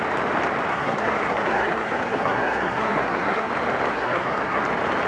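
A large stadium crowd applauding, a dense steady clatter of many hands clapping. A single held tone comes in right at the end.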